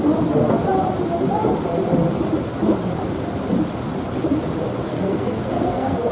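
Several people's voices talking at a distance, overlapping and indistinct, over a steady rushing hiss.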